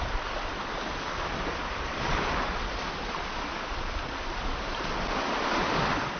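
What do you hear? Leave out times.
Small sea waves breaking and washing up a sandy beach.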